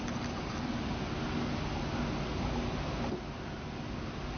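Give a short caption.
A steady rumbling, hissing noise, like a machine running.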